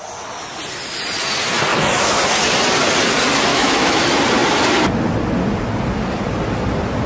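Jet engine noise on an aircraft carrier's flight deck: a rushing roar that builds over about two seconds and stays loud, then cuts off suddenly about five seconds in. A steadier, quieter rush of wind and sea follows.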